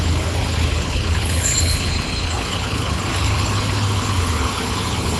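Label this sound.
street traffic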